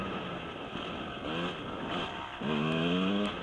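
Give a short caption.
Husqvarna 125 dirt bike engine under a rider's throttle, revving up in short bursts.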